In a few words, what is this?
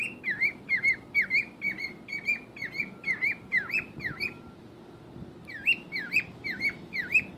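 cockatiel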